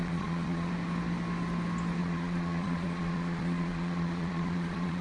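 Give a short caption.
A steady low hum with a faint higher tone above it, unchanging throughout, like a running machine or fan.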